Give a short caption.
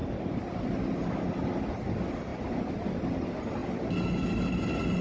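Low noisy rumble with wind.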